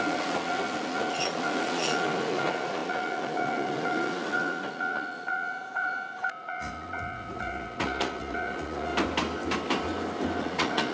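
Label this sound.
level crossing bell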